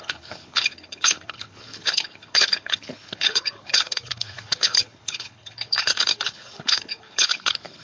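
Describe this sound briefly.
Ratcheting hand pipe threader cutting a thread onto a 3/4-inch PVC pipe.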